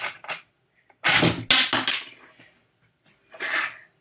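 A shaken plastic soda bottle's cap blown off by a fast hand swipe. There is a short rush, then one sharp, loud pop about one and a half seconds in, dying away quickly.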